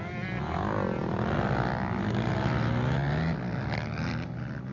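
Motocross dirt bike engines revving as the bikes race past on the track. The sound swells in the middle and eases off near the end.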